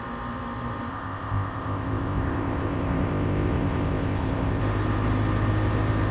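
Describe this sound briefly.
Lennox Merit ML17XC1 central air conditioner outdoor unit starting up: the scroll compressor hums while the ECM condenser fan speeds up.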